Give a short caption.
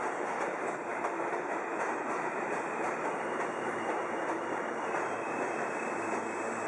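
New York City Subway R160A train pulling into the station.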